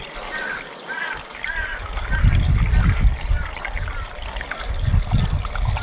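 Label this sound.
pouring fuel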